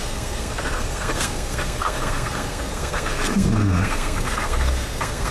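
A pen writing on paper: a run of faint, short scratching strokes as words are written out by hand. About three and a half seconds in, a brief low voice-like sound is louder than the writing.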